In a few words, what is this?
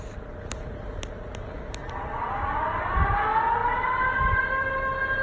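siren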